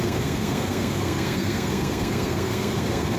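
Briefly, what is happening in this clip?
Steady low rushing of a river flowing close by.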